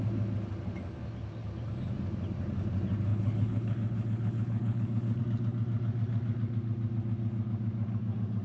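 Ford Mustang GT's 5.0-litre V8 exhaust as the car pulls away slowly: a steady, deep engine note with a regular pulsing, easing off briefly about a second in before coming back up.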